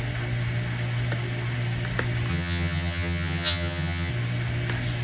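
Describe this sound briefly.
Steady low hum, with a handful of light clicks of a metal spoon against a plastic container of oats.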